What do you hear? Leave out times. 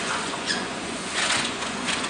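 Water going into a clear plastic aquarium bag, with a few short splashes and rustles of the plastic.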